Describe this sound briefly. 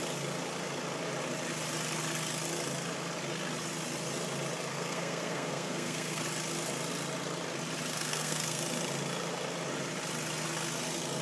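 Stump grinder's engine running steadily under load while its cutter wheel grinds a stump.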